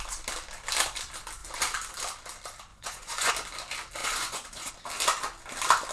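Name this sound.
foil wrapper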